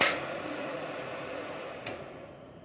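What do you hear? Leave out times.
Cooling fan of an RYU 450 W IGBT inverter welder running with a steady whir, with sharp clicks from its rocker power switch.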